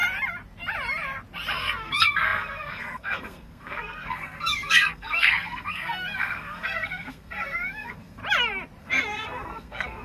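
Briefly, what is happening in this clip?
Litter of 13-day-old mastador puppies whimpering and squeaking.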